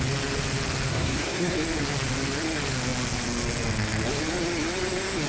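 Yamaha YZ single-cylinder two-stroke dirt bike engine under way, its pitch rising and falling every couple of seconds as the throttle is opened and closed.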